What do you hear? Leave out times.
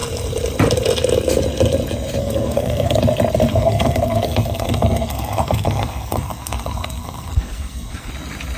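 Liquid pours steadily into a cup for coffee, its pitch rising as the cup fills.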